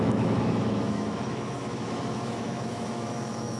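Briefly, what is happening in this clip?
Powerboat engine running at high speed while towing water skiers.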